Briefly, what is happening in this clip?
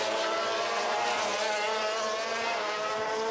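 MotoGP racing motorcycle engines running at speed: a loud, steady engine note with several overlapping engine tones that drift slowly in pitch.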